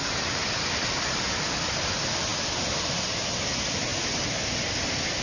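Small waterfall pouring over rock and rushing down a rocky cascade: a steady, unbroken roar of falling water.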